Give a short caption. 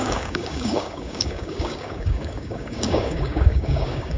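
Knife blade shaving thin curls off a stick of softwood to make a feather stick: repeated short scraping strokes, some sharper than others, over a low background rumble.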